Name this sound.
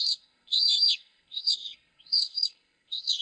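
bird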